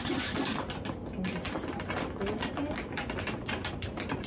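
Clear plastic vacuum storage bag crinkling with many irregular small clicks as a white hand pump is pressed and worked on its valve, with a louder cluster of crackles about half a second in.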